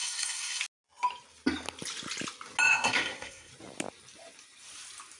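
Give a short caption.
Chicken frying in oil in a nonstick pan.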